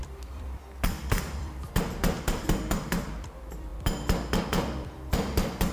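Hammer tapping metal on metal, driving a heated tapered roller bearing down onto a Toyota HDJ80 front differential carrier through a pusher cut from the old bearing, to seat it fully. Sharp taps come about four a second in three or four quick runs.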